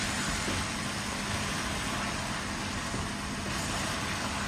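Chicken curry sizzling in an aluminium pot on a gas hob as it is stirred with a wooden spoon: a steady hiss.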